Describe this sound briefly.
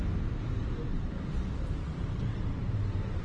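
Steady low rumble of road traffic.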